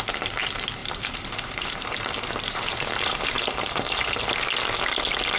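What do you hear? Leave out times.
Coated pieces of game meat shallow-frying in oil in a frying pan: a dense crackling sizzle.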